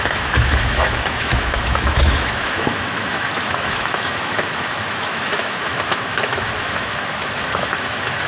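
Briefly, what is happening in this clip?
Rain pattering steadily, with scattered clicks and knocks of camp gear being handled.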